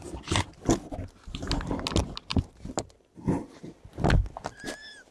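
Close-up clicks, rustles and thumps of a mother cat and her newborn kittens shifting about on a fleece blanket, the loudest a thump a little past four seconds in. Near the end a newborn kitten gives one short, high mew that rises and falls.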